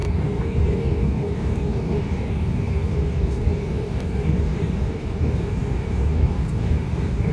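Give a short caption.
Cabin noise of an Airbus A340-500 taxiing, heard inside the cabin over the wing: a steady low rumble with a constant hum from its four Rolls-Royce Trent 500 engines at low taxi thrust.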